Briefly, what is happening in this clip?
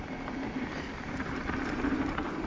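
Mountain bike rolling down a dirt singletrack trail: tyre noise and bike rattle mixed with wind on the camera microphone.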